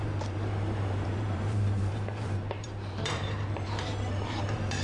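Kitchen knife chopping an onion on a plastic cutting board, a run of quick blade taps on the board, then the blade scraping the chopped onion across the board, over a steady low hum.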